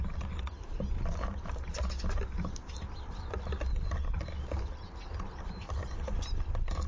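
Eurasian siskins feeding on a wooden bird table: irregular quick taps and clicks of beaks and feet on the wood and the seed dish, with wing flutters as birds land and leave, over a steady low rumble.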